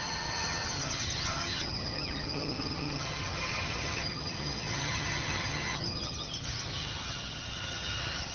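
A steady low rumble, with high chirping and whistling tones coming and going over it about once a second.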